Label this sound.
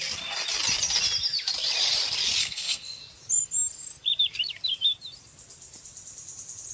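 palm fronds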